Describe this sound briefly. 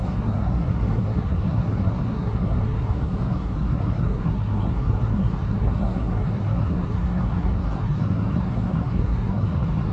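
Interior cabin noise of an E2 series Shinkansen car running along the line: a steady low rumble that stays even throughout.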